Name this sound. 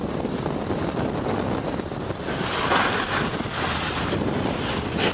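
wind and waves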